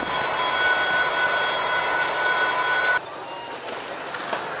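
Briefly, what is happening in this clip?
Passenger train coaches rolling past at close range: a loud rush of wheels on rail with steady high-pitched squealing.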